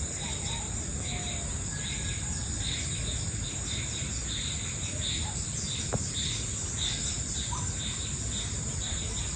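Evening insect chorus: a steady high drone with repeating chirps over a low background rumble, with a few faint bird calls and a single sharp click about five and a half seconds in.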